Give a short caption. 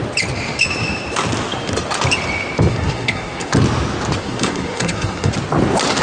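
Badminton rally.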